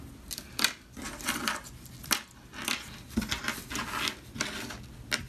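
Small DC motors being pulled apart by hand and set down on a plastic cutting mat: irregular light clicks, taps and rustles.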